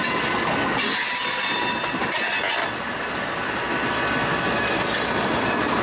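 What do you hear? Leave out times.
Diesel locomotive and covered hopper cars rolling over a grade crossing, the wheels rumbling on the rails and squealing.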